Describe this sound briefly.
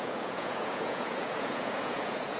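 Steady rush of running floodwater, an even wash of moving water.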